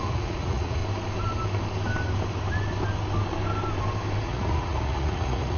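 Chicken frying in a pan on an electric cooktop: a faint even sizzle over a steady low hum.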